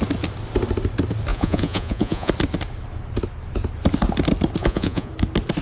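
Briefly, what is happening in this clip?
Typing on a computer keyboard: a run of quick, irregular keystrokes with short pauses between bursts of words.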